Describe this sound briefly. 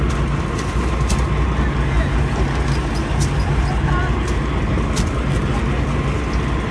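A sportfishing boat's engines running with a steady low drone, under a haze of wind and water noise.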